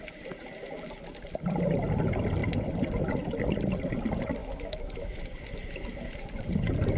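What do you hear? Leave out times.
Underwater sound of a scuba diver's breathing.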